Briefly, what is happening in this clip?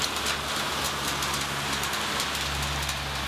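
Hail shower falling steadily, a dense patter of hailstones.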